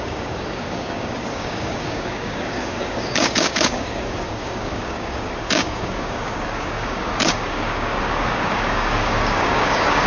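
Kiha diesel railcar on the Tadami Line running along the river far below, a faint steady rumble under open-air noise that grows louder toward the end. Sharp clicks stand out above it: three in quick succession a little over a third of the way in, then single ones about five and a half and seven and a half seconds in.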